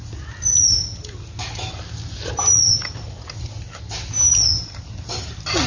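A bird's short, high, falling call, repeated three times about two seconds apart, over faint rustling and clicks.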